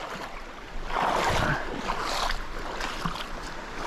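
Shallow river water sloshing and splashing around the legs of someone wading through a rapid, in uneven surges over the steady rush of the current.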